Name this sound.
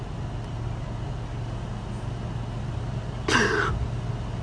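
hose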